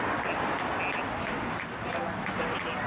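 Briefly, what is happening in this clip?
Outdoor voices of players and spectators calling and chattering.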